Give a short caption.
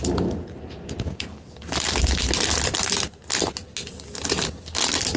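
Plastic snack wrappers crinkling in the hands.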